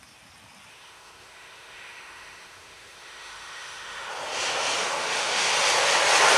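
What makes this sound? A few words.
turboprop airliner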